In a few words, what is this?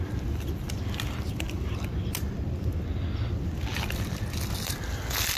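footsteps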